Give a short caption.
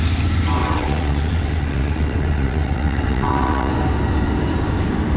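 Amtrak GE Genesis diesel locomotives pulling a passenger train past, the horn sounding a chord over the low rumble of engines and wheels.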